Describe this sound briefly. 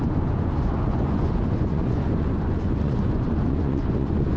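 Steady road and wind noise from a car driving, a low, even rumble with no engine note standing out.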